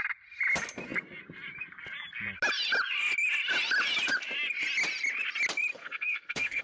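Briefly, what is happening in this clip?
Shotgun shots fired over and over, often several in quick succession, over continual loud duck quacking and calling.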